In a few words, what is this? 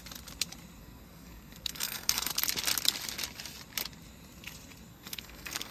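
packaging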